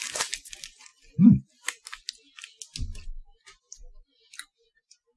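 Chewing a crunchy Umaibo puffed corn stick: a burst of crackling crunch at the start, then a run of short crisp crunches, with a brief low hum about a second in.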